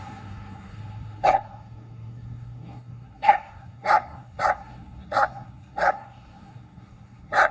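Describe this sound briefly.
Dog barking.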